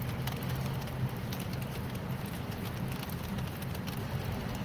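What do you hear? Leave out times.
Steady rain falling, with many single drops ticking and a low hum underneath; one sharp tap stands out late on.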